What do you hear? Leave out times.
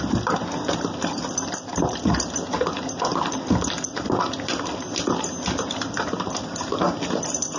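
A dog eating dry kibble from a bowl.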